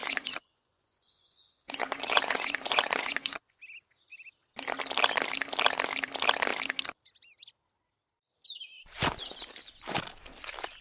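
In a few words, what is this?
pouring liquid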